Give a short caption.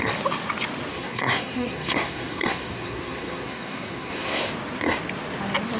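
Wild boar grunting: about a dozen short, irregularly spaced grunts.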